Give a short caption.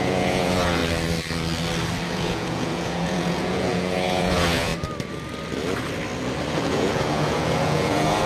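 Motor engines running and revving, their pitch rising and falling again and again over a steady low hum.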